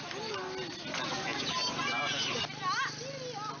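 People talking in conversation, with an abrupt edit about two and a half seconds in where a different voice takes over. A faint steady high-pitched whine runs underneath.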